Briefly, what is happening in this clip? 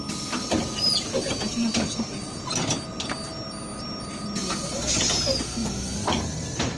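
Irisbus Citelis 12M city bus heard from inside while driving: a steady low hum from the Iveco Cursor 8 engine and Voith automatic gearbox.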